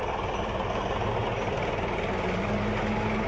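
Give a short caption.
HMT 4022 tractor's diesel engine running under load as it pulls a disc harrow through the soil.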